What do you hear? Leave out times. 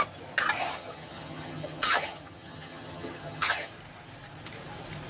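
A metal spatula scraping and knocking against an aluminium pan while boiled noodles are lifted out of the cooking water.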